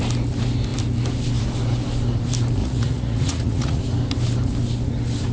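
Deep-tissue massage strokes on skin: light, irregular swishing and scraping over a steady low hum.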